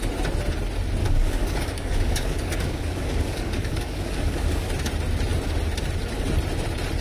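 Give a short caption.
Heavy rain falling on a moving car's roof and windscreen, heard inside the cabin over a steady low rumble of tyres and engine, with scattered sharp ticks of drops.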